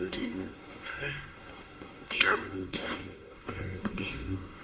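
Metal slotted spatula clinking and scraping against an iron karahi as pitha are turned in hot oil, a few short clinks over the faint sizzle of frying.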